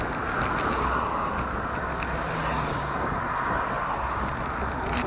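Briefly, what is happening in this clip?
Wind rushing over a handlebar-mounted camera's microphone on a moving road bike, with steady tyre and road noise and small rattles from the bike.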